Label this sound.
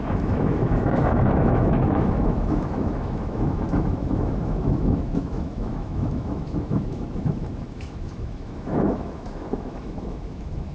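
thunder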